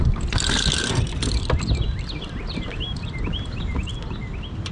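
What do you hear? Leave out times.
A hooked bass splashing at the water's surface beside a kayak as it is fought to the boat.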